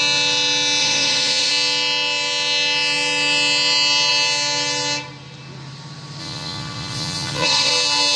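Multi-tone air horn of a WDP4D diesel locomotive blowing a long continuous blast as the train approaches a level crossing, a warning to the crossing. It breaks off a little past halfway. The rumble of the approaching train grows for about two seconds, then the horn sounds again.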